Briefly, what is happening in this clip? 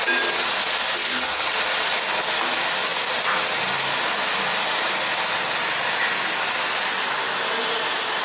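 Ginger-garlic and onion paste sizzling in hot oil in a kadai as it is sautéed down, stirred with a spatula that knocks and scrapes against the pan a few times.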